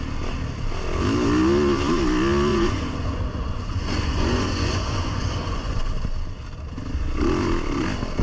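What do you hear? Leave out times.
Dirt bike engine running on a trail ride, the revs rising and falling again and again as the rider throttles on and off.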